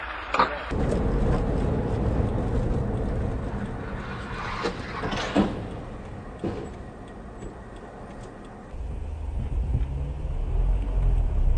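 Car engine and road noise heard from inside a moving car through a dashcam microphone. It changes character abruptly twice, with a couple of brief louder sounds about four and a half seconds in.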